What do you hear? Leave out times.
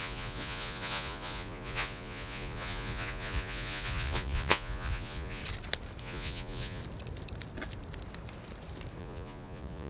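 Wood fire crackling, with scattered sharp pops, over rustling and crinkling of aluminium foil and paper being handled.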